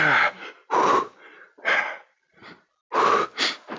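A person breathing hard from exertion during a bodyweight cardio exercise: a series of about six heavy, audible breaths, some voiced like sighs.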